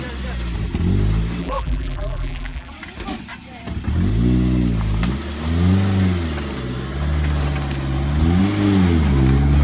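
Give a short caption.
Suzuki Jimny's engine revving up and down in repeated surges as it climbs a steep, loose dirt slope.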